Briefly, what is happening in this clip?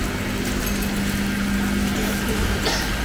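Town street ambience: a steady low hum over a low rumble, with a few faint clicks.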